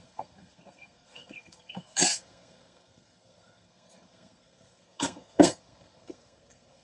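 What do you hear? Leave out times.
A hand screwdriver backing screws out of a ceiling speaker's trim ring.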